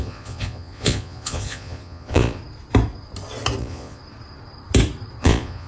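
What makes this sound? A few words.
stirring utensil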